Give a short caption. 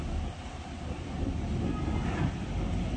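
Light diesel trucks driving off a ferry's bow ramp onto a steel dock plate, their engines running as they come closer.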